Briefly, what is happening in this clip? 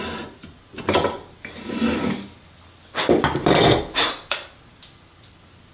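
Benchtop drill press running with its bit in the wood.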